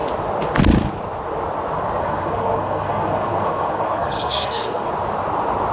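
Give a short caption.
Small birds at a feeder: a few sharp taps and clicks.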